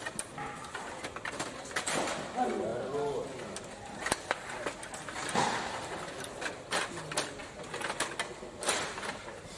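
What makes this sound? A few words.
table hockey game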